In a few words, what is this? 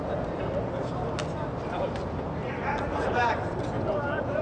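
voices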